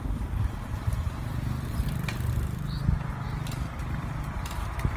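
Several bicycles riding past on a tarmac road, with a few faint clicks over a steady low rumble.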